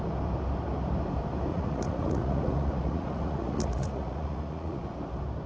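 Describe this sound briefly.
Road traffic noise.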